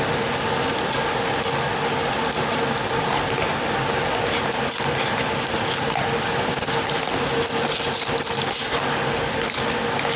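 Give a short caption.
A cardboard blind box being picked and torn open by hand.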